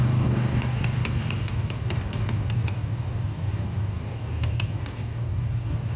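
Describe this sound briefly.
A plastic paint-mixing stick clicking against the wall of a plastic mixing cup while stirring paint.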